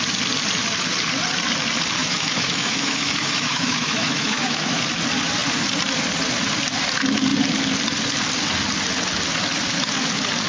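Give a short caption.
Steady mechanical din of a loop of running LEGO Technic Great Ball Contraption modules: motors and gears whirring and small plastic balls clattering through the mechanisms.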